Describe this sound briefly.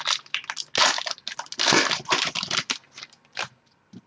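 Plastic wrapping on a trading-card box and pack crinkling and tearing as it is opened.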